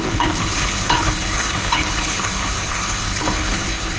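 Chopped garlic, onion and ginger sizzling in hot oil in a pot as they are sautéed, with a wooden spatula knocking lightly against the pan about four times.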